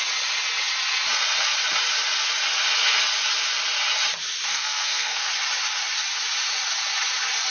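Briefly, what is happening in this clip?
Plasma cutter cutting rusted sheet steel.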